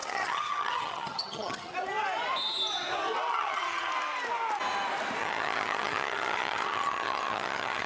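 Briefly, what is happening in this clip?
Live basketball game sound in a gym: many overlapping shouts from players and spectators, with a basketball bouncing on the hardwood and brief high sneaker squeaks.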